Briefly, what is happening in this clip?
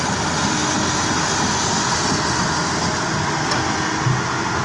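Diesel engine of a Hyundai 330LC-9S crawler excavator running steadily at close range.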